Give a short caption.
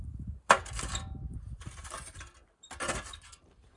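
Metal shovel scraping and clanking against a metal fire pit while it is cleared out.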